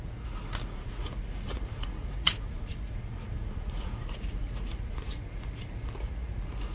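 A stack of Topps baseball cards being thumbed through by hand, card sliding over card with soft rustles and light, irregular ticks. There is one sharper click about two seconds in.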